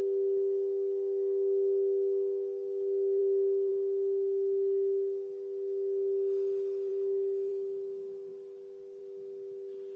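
Frosted quartz crystal singing bowl sung with a wand rubbed around its rim: a steady pure hum of two close tones that swells and eases in waves, tapering off over the last couple of seconds.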